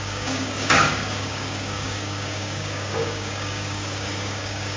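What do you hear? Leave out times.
FKY-500 dough cutting and rounding machine running with a steady hum.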